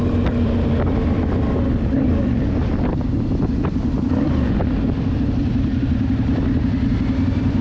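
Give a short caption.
A group of motorcycles riding past with their engines running together in a steady drone.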